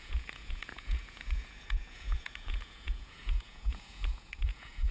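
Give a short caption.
A runner's footfalls.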